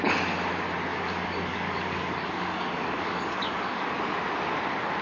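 Steady rush of a fast-flowing river, with a single sharp knock about a quarter second in and a bird chirping briefly twice.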